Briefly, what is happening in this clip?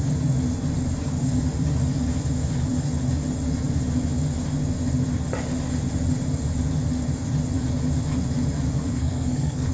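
Atmos wood boiler running with a steady low rumble and hum from the burning fire and its draught.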